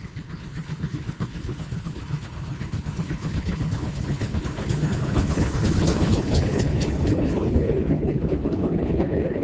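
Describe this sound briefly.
GWR 6400 class pannier tank steam locomotive approaching along the line, its exhaust beats and running growing steadily louder until it is close.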